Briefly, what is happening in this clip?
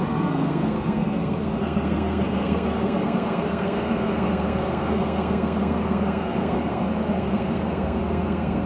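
Steady rumble of a nearby motor vehicle.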